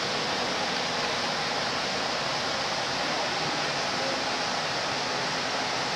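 A steady, even hiss with no distinct knocks or voices.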